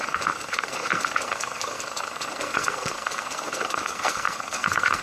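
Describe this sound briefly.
Two-stroke engine of a Husaberg TE 300 enduro bike running at low revs as it picks its way over rocks.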